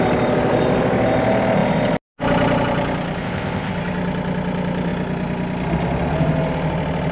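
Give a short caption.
Compact excavator's diesel engine running steadily, heard from inside its cab.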